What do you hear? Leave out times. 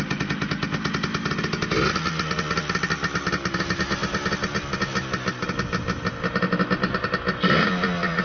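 Older yellow dirt bike's engine running at idle, steady with fast firing pulses, blipped up in pitch briefly a few times.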